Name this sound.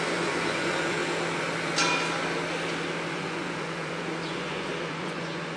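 hammer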